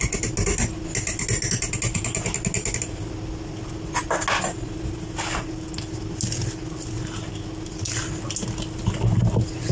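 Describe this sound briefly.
Wire whisk stirring thick chocolate brownie batter in a glass bowl.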